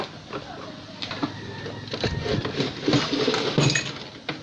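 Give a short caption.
Scattered clicks and knocks of hands handling tools and TV parts on a workbench.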